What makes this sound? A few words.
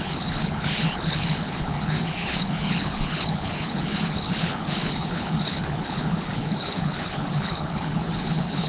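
animal calls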